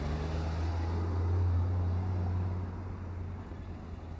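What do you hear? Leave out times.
Fiat Coupé cars driving past one after another.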